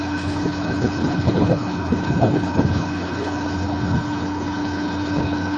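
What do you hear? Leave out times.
Large hydraulic excavator's diesel engine running at a steady idle, a constant hum with several fixed tones.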